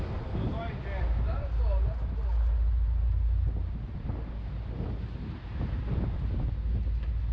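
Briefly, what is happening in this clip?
Low, steady rumble of the boat's engines running, mixed with wind on the microphone, with several stretches of higher hiss.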